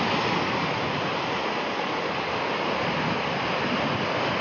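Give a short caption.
Ocean surf: waves breaking and washing, with wind on the microphone.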